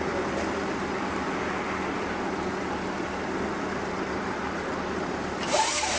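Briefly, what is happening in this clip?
An engine running steadily, with two loud hissing bursts.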